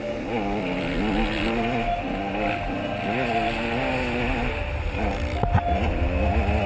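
KTM 200 two-stroke motocross bike engine revving up and down as the throttle is opened and closed. A sharp knock comes about five and a half seconds in.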